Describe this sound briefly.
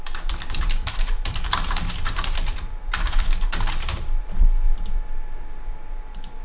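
Typing on a computer keyboard.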